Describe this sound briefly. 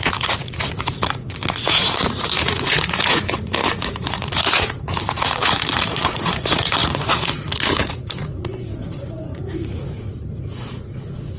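Foil wrapper of a Topps Chrome MLS trading-card pack being torn open and crinkled as the cards are slid out.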